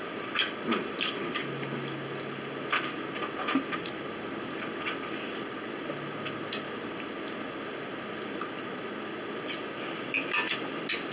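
A metal fork clinking and tapping on a plate: a few light scattered clinks, then a quick cluster of louder clinks about ten seconds in as the fork is set down and the plate is handled.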